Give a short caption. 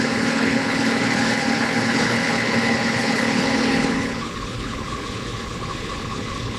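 John Deere 9780i CTS combine harvester running under load while harvesting rice: a loud, steady machine noise with constant high whining tones from the drives and threshing machinery.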